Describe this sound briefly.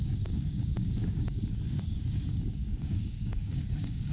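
Turbocharged diesel engine of a racing long-tail boat running flat out, a loud steady drone, mixed with rushing wind and water as the boat planes at speed.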